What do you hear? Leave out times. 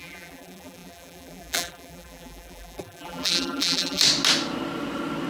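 Sharp clicks and clatter of makeup cases being handled.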